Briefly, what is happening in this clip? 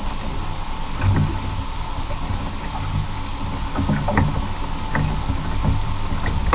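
Sea water lapping and slapping against a drifting kayak's hull.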